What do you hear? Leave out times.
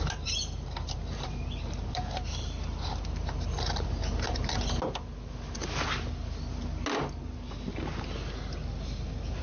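Scattered small plastic and metal clicks and taps as a screwdriver pries back the grey locking clips and the wiring plug is worked off a fuel injector, over a steady low hum.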